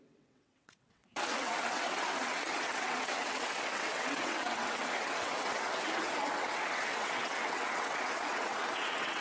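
Audience applauding: after a quiet start, the clapping begins abruptly about one and a half seconds in and goes on loud and steady.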